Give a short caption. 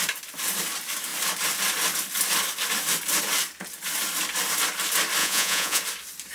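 Potting soil being rubbed by hand through the wire mesh of a garden sieve.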